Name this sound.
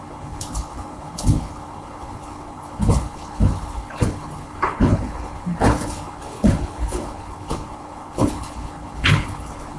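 knocks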